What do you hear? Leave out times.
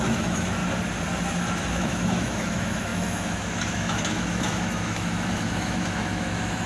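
Heavy diesel engines of a dump truck and a Sumitomo SH210 excavator running.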